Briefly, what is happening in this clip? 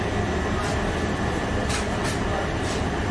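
Steady low rumble of bakery machinery running, with a faint steady whine and a few light clicks and knocks.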